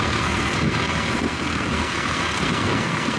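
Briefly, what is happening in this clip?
Tractor engines running steadily while ploughing, the engine note shifting at several points.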